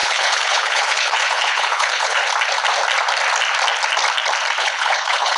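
Audience applauding, a steady mass of hand claps.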